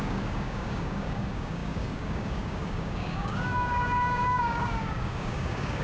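Steady low rumble of wind on the microphone and road noise from the moving vehicle carrying the camera. A single pitched tone about a second and a half long sounds over it from about three seconds in, rising at its start and falling away at its end.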